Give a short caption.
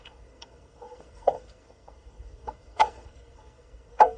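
Wooden boards and bolts being handled while bolts are fitted by hand through pre-drilled kit lumber: a run of small clicks.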